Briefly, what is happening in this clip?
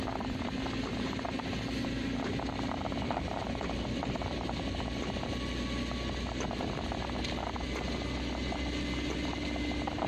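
Car engine and road noise heard from inside the moving car on a wet road, a steady hum whose pitch creeps slowly upward as it goes.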